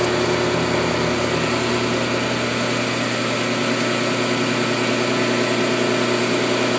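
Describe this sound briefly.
Steady mechanical hum of running shop equipment, with a few light metallic clicks as parts are handled on a Cummins 855 cylinder head, two of them in quick succession.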